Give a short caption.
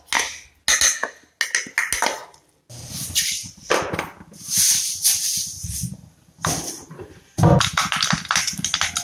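A metal spoon scraping and clinking inside a steel mixer-grinder jar as ground chutney is scooped out, in irregular runs of short clinks and scrapes with brief pauses.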